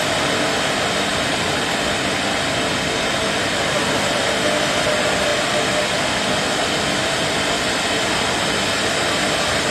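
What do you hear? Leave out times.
Machinery of a jam production line running steadily: a continuous mechanical whir with a faint steady hum.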